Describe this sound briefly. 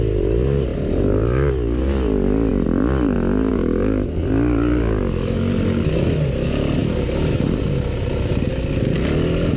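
Off-road trail bike engine running under load, a Yamaha WR250F's for much of it.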